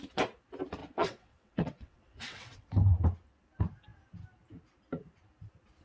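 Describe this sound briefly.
Hollow plastic knocks, clicks and scrapes as a plastic rice dispenser container is handled, its lid pressed and the unit set in place: a dozen or so sharp knocks with a few short scraping stretches in between.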